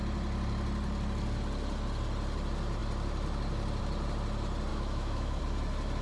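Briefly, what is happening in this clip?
Peterbilt 330 dump truck's diesel engine idling steadily, heard from inside the cab.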